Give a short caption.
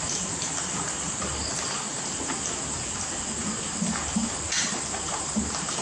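Two rabbits chewing pieces of soursop.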